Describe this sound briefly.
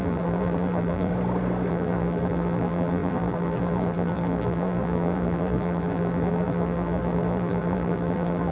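Aquarium pump humming steadily, with an even rush of moving water.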